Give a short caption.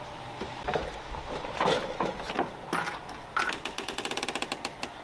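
RV entry door's newly fitted keyless lock handle and latch being worked: a series of sharp clicks and knocks as the door is unlatched and swung open.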